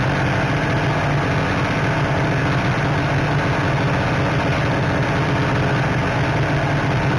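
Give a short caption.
A snowmobile engine runs loud and steady at a constant speed, very close to the microphone.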